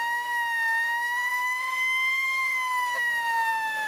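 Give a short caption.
Fire engine siren wailing.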